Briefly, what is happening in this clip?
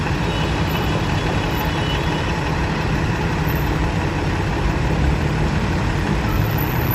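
City transit bus engine idling steadily in traffic.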